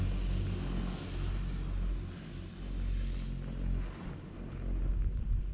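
Wind buffeting the microphone of a camera on an open, moving chairlift: a low, uneven rumble that swells and fades.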